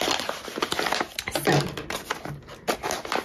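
Resealable tool-kit pouch crinkling and rustling in the hands as small tools are worked out of it, with light clicks as a plastic applicator pen and tweezers are set down on a wooden table. It is a tight squeeze to get everything out.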